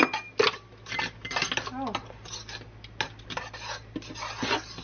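Spoon stirring in a stainless steel mixing bowl, scraping and clinking irregularly against the sides as a creamy soup mixture is mixed.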